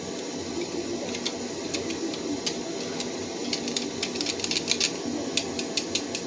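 Light clicks and taps of a kitchen utensil against a bowl as baby porridge is mixed by hand, coming in quick irregular runs, thickest in the second half.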